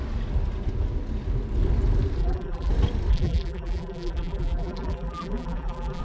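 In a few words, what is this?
wind noise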